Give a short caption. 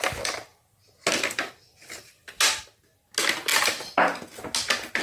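Clear plastic packaging being handled and crinkled: an irregular run of crackles and rustles.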